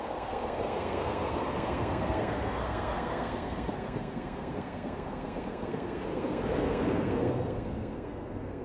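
Diesel-hauled charter train passing close beneath, with a Class 37 and a Class 47 diesel locomotive at either end. The sound swells as the leading locomotive passes about a second in. The coaches rumble by on the rails, a second loud surge comes near the end as the tail passes, and then it fades away.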